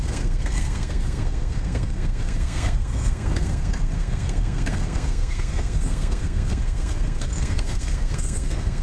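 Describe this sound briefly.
Covered hopper cars of a freight train rolling past close by: a steady rumble of steel wheels on rail, with frequent clicks as the wheels cross rail joints.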